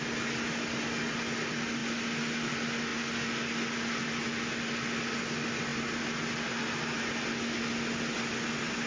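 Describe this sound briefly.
Mikron VCE800 Pro vertical milling machine running, its spindle turning a small end mill through a metal block.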